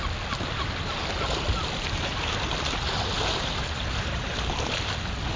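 Small sea waves washing steadily against a rocky shoreline.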